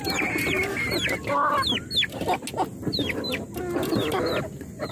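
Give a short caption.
A crowded flock of Kadaknath chickens and brown hens clucking and calling nonstop, with many short sharp ticks among the calls.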